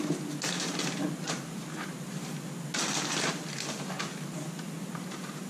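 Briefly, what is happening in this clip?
Plastic packaging rustling and crinkling as work gloves are handled and pulled out of a box.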